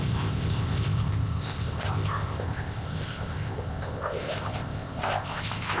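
Shallow stream water flowing steadily, with hands splashing and sloshing in the water a few times, more toward the end.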